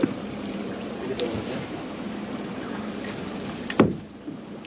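Boat's engine idling with a steady hum, and a single sharp knock about three and a half seconds in, the loudest sound.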